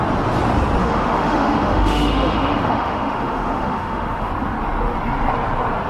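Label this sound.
traffic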